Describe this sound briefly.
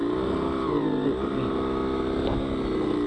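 Honda CRM50 two-stroke single, bored out to 63 cc, pulling the trail bike up a steep dirt track.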